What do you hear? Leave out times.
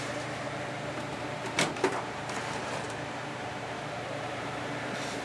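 Clicks and knocks of handling as a microwave oven's door is opened and a small fan is set up to vent the smoke.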